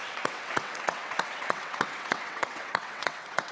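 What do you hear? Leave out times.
Studio audience applauding.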